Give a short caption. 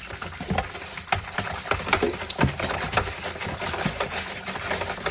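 Whisk beating milk powder into warm water in a plastic ice cream pail.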